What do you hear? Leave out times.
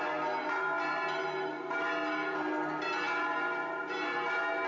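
Five swinging bronze church bells of the cathedral's six-bell peal in E-flat ringing together in a festive full peal ('distesa'), strokes overlapping continuously into a dense, unbroken clangour.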